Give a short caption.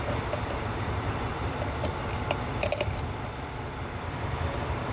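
Sharp plastic-and-metal clicks of a pick prying the horn button cap out of a Freightliner steering wheel.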